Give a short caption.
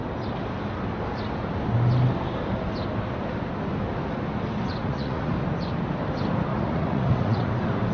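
Steady rush of wind and breaking surf.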